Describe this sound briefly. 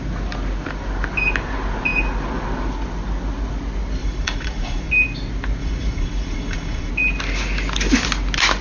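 Short single beeps from a Daikin wall-mounted split air conditioner's indoor unit, four of them spread out, each answering a command from its infrared remote, with light clicks in between.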